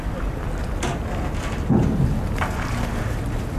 Oscillating metallic harbor for servicing boats that cross the canal to Tróia from Setúbal. Fisherman, voices, waves and radio nearby. Recorded with a Zoom H5 and XLS6 capsule.
Portugal, 24 July, 22:22